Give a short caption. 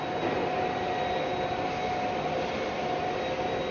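Concrete mixer trucks and a concrete pump running together: a loud, steady mechanical din with a constant high whine.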